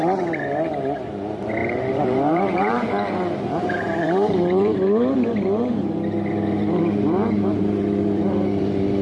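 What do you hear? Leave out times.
Stunt motorcycle engines revving up and down in quick repeated swings.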